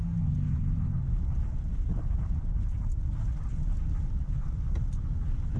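Car driving on a wet road, heard from inside the cabin: a steady low rumble of engine and road noise.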